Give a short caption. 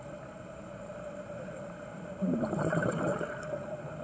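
Scuba diver breathing through a regulator underwater.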